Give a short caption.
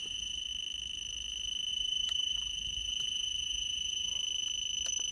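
Radex RD1706 radiation dosimeter beeping nonstop, a rapid high-pitched stream of pulses. It is signalling a very high dose rate of about 155 microsieverts from the radioactive tracer injected into the body for a PET scan.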